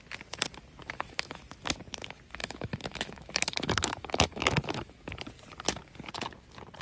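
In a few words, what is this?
pouring water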